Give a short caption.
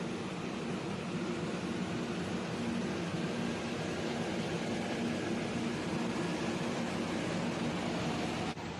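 Steady rumbling ride noise of a moving vehicle.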